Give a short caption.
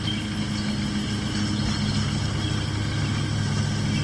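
A steady low hum with a few faint, brief high chirps now and then.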